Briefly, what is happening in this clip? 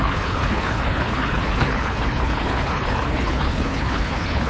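City street traffic at a busy intersection: a steady rumble of passing cars, trucks and buses.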